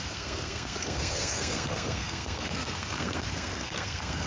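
Steady rain falling: an even hiss with scattered sharp drip ticks, swelling louder for a moment about a second in. Near the end come a few soft knocks and rustles of footsteps and a backpack being handled.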